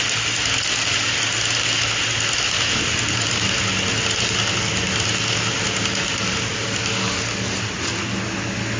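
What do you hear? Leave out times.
HO-scale model freight train running on its track.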